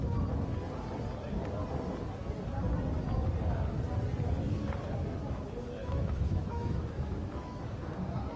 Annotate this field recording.
around this area restaurants and bars are known for fado performances. a lady and the owner of the place sing for the customers. recording from the street across the restaurant.